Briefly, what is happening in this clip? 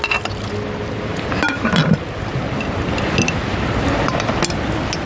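Aluminium pressure cooker being closed: the lid fitted and the screw clamp turned down by hand, giving a string of short, sharp metallic clinks and taps at uneven intervals.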